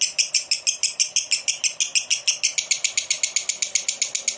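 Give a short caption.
Lovebird ngekek.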